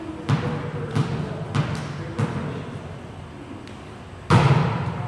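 A volleyball bounced four times on a gym floor, about twice a second, then a much louder smack a couple of seconds later as the serve is struck, echoing in the hall.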